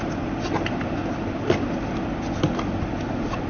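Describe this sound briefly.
Cardboard box and bubble wrap being handled during an unboxing, with soft rustling and a handful of sharp knocks on a table.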